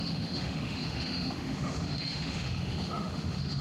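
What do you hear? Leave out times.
Riverbank ambience: faint, scattered bird chirps over a low, steady rumble.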